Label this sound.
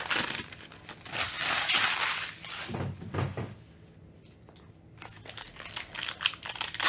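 foil wrapper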